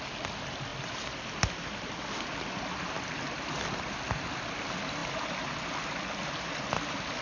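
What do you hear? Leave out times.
Small woodland stream running over rocks.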